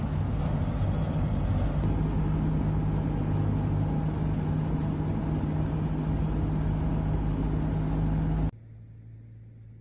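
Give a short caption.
Engine of a homemade bamboo-carrying truck running steadily while driving.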